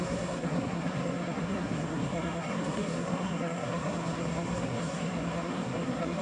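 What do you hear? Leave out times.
Thai Seng Yont rice combine harvester's engine running steadily while it unloads threshed rice into a six-wheel truck.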